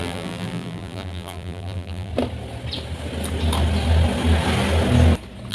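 Low, steady engine-like rumble that cuts off suddenly about five seconds in, with scattered small clicks of fingers handling sticky sauce-covered fried chicken.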